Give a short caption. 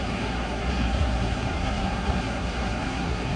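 Heavy truck engine idling steadily with a low hum.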